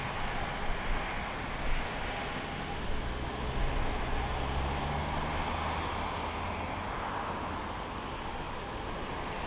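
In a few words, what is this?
traffic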